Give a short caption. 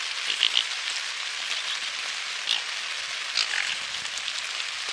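Steady hiss of rain falling on a lake surface, broken by scattered short, sharp sounds from the mute swans and mallards feeding at the water's edge.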